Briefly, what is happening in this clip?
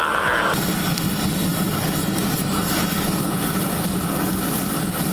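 GrillGun propane torch firing a loud, steady roaring flame into lump charcoal to light a kamado grill.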